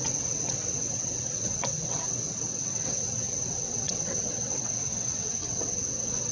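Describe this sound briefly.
Steady, high-pitched drone of an outdoor insect chorus.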